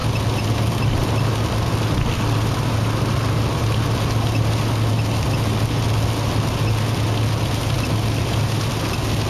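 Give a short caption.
Steady cabin noise of a car cruising on an expressway, heard from inside the car: a low engine and road drone with an even tyre hiss.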